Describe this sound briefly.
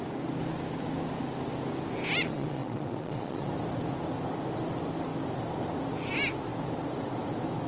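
Night insect chorus of crickets.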